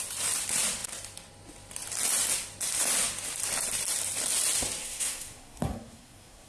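Clear plastic packaging bag crinkling and rustling in bursts as a folded cotton suit is handled and slid out of it, followed by a couple of light knocks near the end.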